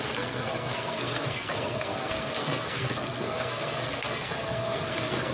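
Top-load washing machine filling: water running steadily into a drum packed with clothes, over a low, constant hum.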